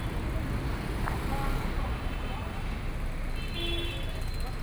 Jianguo 3rd Rd., Sanmin Dist. - walking on the Road
walking on the Road, The main road, Traffic Sound, Pedestrians, Various shops voices
16 May, 11:09